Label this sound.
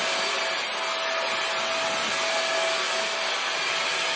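vacuum cleaner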